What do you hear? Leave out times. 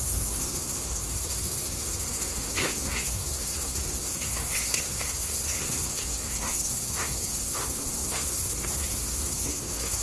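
Steady high-pitched insect chorus.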